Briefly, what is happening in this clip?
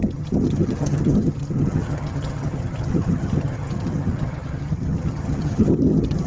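Strong wind buffeting the microphone: a loud, gusting low rumble that rises and falls.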